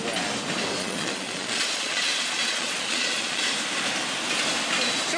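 Freight train's autorack cars rolling past close by, with steady wheel and rail noise.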